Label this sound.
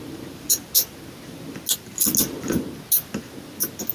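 lock pick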